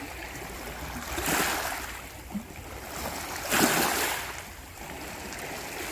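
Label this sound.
ocean waves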